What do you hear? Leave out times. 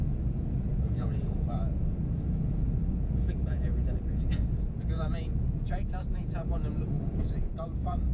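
Steady low rumble of engine and road noise inside a moving car's cabin, under ongoing conversation.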